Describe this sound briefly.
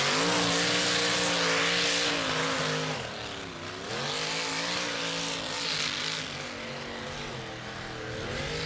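Lifted mud-racing truck's engine revving up and down again and again as it drives the mud course on big tyres.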